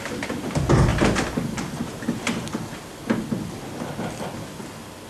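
Footsteps and knocks on a wooden stage floor as a person moves and sits down, with a heavy thump about half a second in and a few lighter knocks after, trailing off into quiet room tone.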